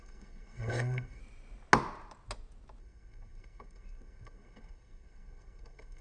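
Plastic headlight lens being worked off its glued housing: small clicks and creaks of plastic, with one sharp crack about one and a half seconds in as it gives.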